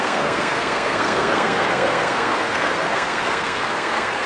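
Studio audience applauding and laughing, a steady, dense clapping that eases slightly near the end.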